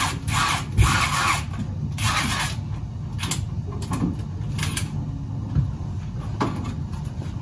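Handheld cordless power tool running in several short bursts, followed by a few sharp knocks.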